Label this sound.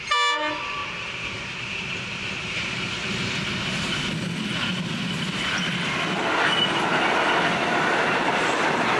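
freight train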